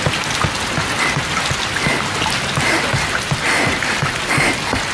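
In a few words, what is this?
rain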